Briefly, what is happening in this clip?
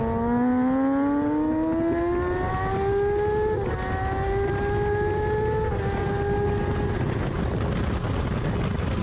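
Kawasaki ZX-10R's 998 cc inline-four engine heard from on board, with wind rushing over the microphone. The pitch holds and sags through a slow corner.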